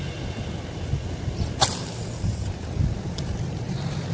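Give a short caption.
Wind buffeting the microphone in low, uneven gusts.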